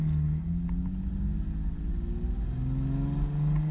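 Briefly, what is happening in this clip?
Nissan 350Z's 3.5-litre V6 with the muffler deleted.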